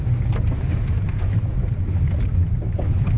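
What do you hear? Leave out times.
Volvo 740 engine at high revs, first as a steady loud drone from inside the car while it churns through mud.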